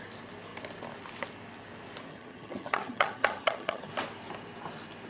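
A spoon clicking and scraping in a plastic bowl while scooping up baby cereal: a quick run of about seven small taps about two and a half seconds in, in an otherwise quiet room.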